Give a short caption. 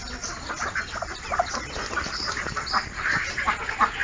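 A flock of Muscovy ducklings peeping continuously, many short high calls overlapping.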